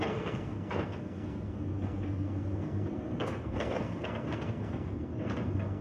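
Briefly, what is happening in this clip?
Excavator demolishing a fire-gutted timber-framed house: its diesel engine runs steadily while charred wood cracks and splinters under the bucket, with sharp snaps and crashes coming in clusters throughout.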